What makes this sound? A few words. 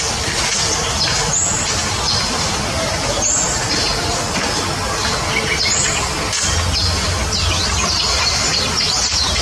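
birds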